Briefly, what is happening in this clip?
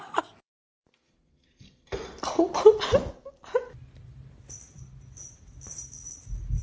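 A person laughing in a quick run of high-pitched bursts.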